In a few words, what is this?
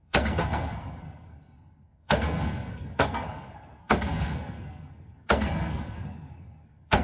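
rifle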